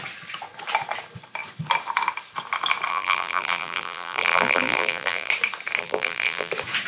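Beer pouring from a glass bottle into a drinking glass and foaming up, with small glassy clinks. The pour grows louder and denser about two-thirds of the way through.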